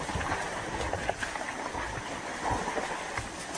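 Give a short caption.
Hunting dogs and a caught wild boar scuffling in a muddy creek: a noisy tangle of animal sounds with splashing and brush crashing.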